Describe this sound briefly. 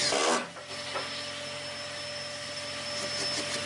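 Cordless drill motor whining steadily as it drives long screws into pine planks.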